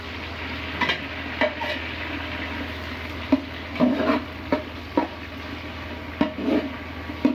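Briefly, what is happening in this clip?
Sliced onions frying in ghee in a large aluminium pot, sizzling steadily, while a metal spatula scrapes and knocks against the pot at irregular intervals as they are stirred.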